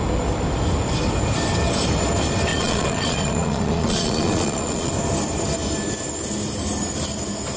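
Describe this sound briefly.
Articulated light-rail tram rounding a tight curve in street track, its wheels squealing in a steady high-pitched screech over the rumble of the passing cars.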